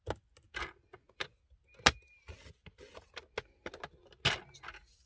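A paper trimmer and paper being handled: irregular clicks, taps and paper rustling as a pencil is set down, the sheet is slid into line and the trimmer's plastic arm is moved. A single sharp click stands out about one and a half seconds in.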